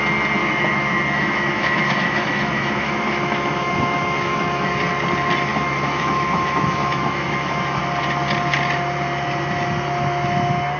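Compact excavator's engine and hydraulics running steadily with a whine, with a few faint knocks and a slight change in pitch near the end.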